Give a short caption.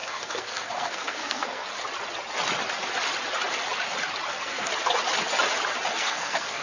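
Lake water gently lapping and trickling: a soft, steady wash with many small splashy flickers and gentle swells.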